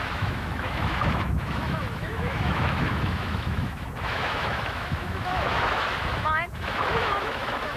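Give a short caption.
Wind buffeting the camcorder microphone over lake water.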